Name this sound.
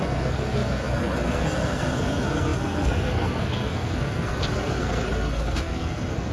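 car convoy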